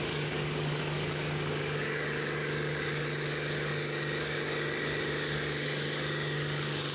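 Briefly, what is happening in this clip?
John Deere 4440 diesel tractor engine at full throttle, pulling a weight-transfer sled. The pitch holds steady.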